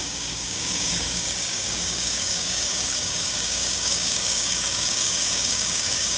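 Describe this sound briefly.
Onions, peppers and vegetarian bacon sautéing in olive oil in a heavy pot: a steady sizzle.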